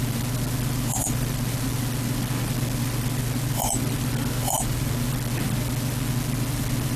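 Three computer mouse clicks, each a quick double tick of press and release: one about a second in, then two close together around three and a half and four and a half seconds in, over a faint steady hum.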